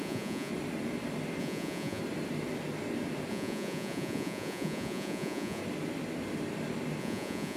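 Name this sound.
hammer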